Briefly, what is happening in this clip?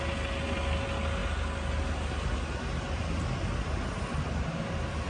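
Street traffic running steadily, with a double-decker bus engine close by giving a low rumble.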